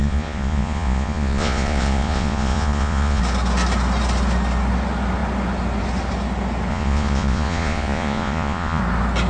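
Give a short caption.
The 1.6 L three-cylinder diesel of a Wacker Neuson EZ38 mini excavator runs steadily while the boom, arm and bucket are worked hydraulically. The sound swells at times and is broken by a few sharp clanks.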